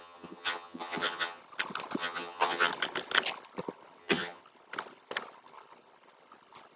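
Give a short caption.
Computer mouse and keyboard clicks, scattered singly and in quick clusters.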